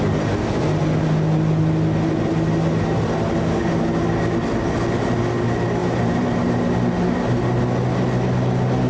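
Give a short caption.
FS E.656 rheostatic electric locomotive hauling a train.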